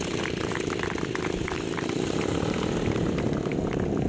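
Engine of a giant-scale radio-controlled model warplane running at taxiing power, a steady propeller drone with a fast crackle that grows a little louder in the second half.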